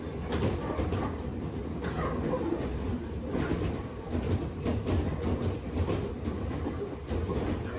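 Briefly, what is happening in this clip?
Nagano Electric Railway 8500 series (ex-Tokyu 8500) electric train heard from inside the passenger car while running: a steady low rumble of wheels and running gear, with scattered clicks as the wheels cross rail joints.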